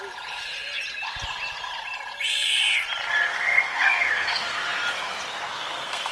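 Wild animal calls: repeated short croaking calls and scattered chirps over a steady high drone. The mix changes and grows louder about two and a half seconds in.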